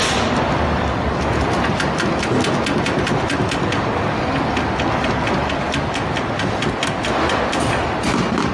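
Hands working a miniature circuit breaker loose from its mounting in an enclosure: many small rapid clicks, then a few sharp knocks near the end. Steady background noise underneath.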